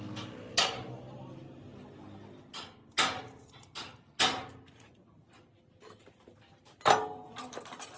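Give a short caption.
A series of separate sharp knocks.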